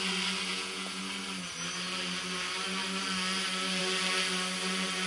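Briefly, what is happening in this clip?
Tricopter's three electric motors and propellers whirring with a steady hum over a rushing hiss as it lifts off the grass and hovers low.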